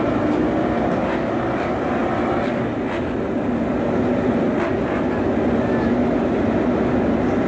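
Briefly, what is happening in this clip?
MotoGP racing motorcycles running: a loud, continuous din with faint engine notes rising and falling.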